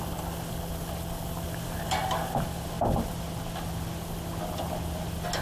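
Metal tongs tapping and scraping on a gas grill's grates a few times as grilled black sea bass collars are moved and lifted, over a steady low hum.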